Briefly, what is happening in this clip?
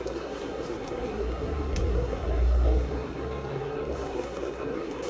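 Kitchen sounds at a wok of stir-fried noodles over a steady low hum.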